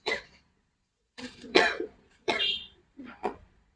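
Marker pen writing on a whiteboard: a series of short squeaks and scrapes, one for each written stroke, some with a high squealing tone.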